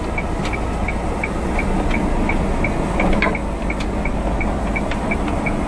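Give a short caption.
Vehicle engine and road noise heard from inside the cab while driving slowly.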